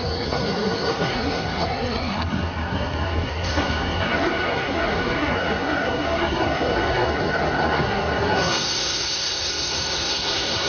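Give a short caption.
Long freight train's wagons rolling past, steel wheels squealing against the rails over a steady rumble, with several high squeal tones held throughout.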